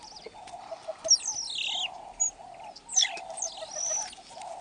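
Birds calling with several high, falling whistled notes over a continuous lower chittering.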